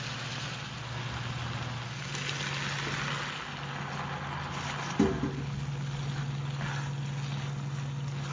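Stir-fry sizzling in a pan of vegetables and glass noodles: a steady hiss over a low hum, with a single sharp knock about five seconds in.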